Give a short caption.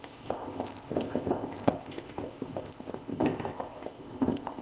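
Nylon zip ties being pulled tight around a PVC pipe to fasten a septic float's cable: short ratcheting rattles and scattered plastic clicks, on and off.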